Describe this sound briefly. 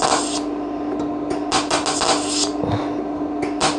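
MAG welder tack-welding 0.7 mm thin sheet steel with 0.8 mm solid wire at 50 amps. The arc crackles in about five short bursts, one per tack, over a steady hum.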